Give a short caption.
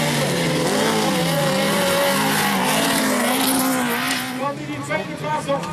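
Several autocross touring cars' engines revving up and down on a dirt track, the notes of more than one car rising and falling over one another.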